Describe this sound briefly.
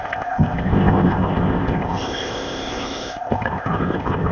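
Scuba diver breathing through a regulator underwater.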